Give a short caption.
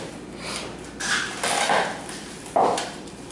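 Hands-on food preparation.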